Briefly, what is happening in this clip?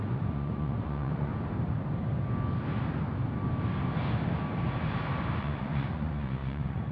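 Boeing 777-200ER's two turbofan engines at takeoff thrust during the takeoff roll.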